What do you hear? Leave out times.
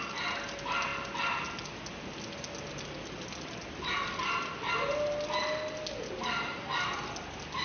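A dog barking in repeated clusters of short, high-pitched barks, with pauses between the clusters.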